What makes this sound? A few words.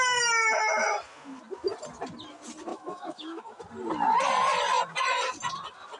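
rooster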